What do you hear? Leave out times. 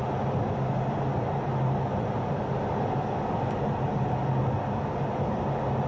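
Steady running noise of a JR Hokkaido limited express electric train at speed, heard inside the passenger cabin: a constant low rumble and hum.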